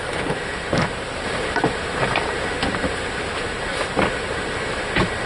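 Footsteps and scuffs on the rocky, stony floor of a cave, a few irregular knocks and clicks spaced a second or so apart over a steady hiss.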